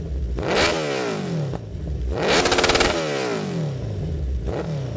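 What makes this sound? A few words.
motorcycle exhaust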